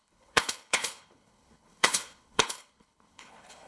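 Pneumatic upholstery staple gun firing four times, in two pairs about a second apart, driving 3/8-inch staples through webbing into a wooden chair frame.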